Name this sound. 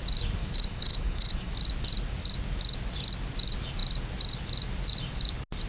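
cricket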